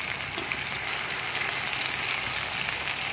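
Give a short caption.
Sparrow curry gravy bubbling and simmering in a pan, a steady hiss.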